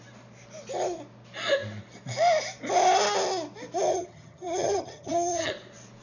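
Laughter: a string of about eight short vocal bursts, each rising and falling in pitch, starting about half a second in.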